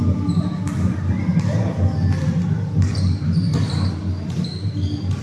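Basketball game on a hard court: the ball bouncing in repeated thuds, with short high sneaker squeaks from about halfway through, over players' and bench chatter.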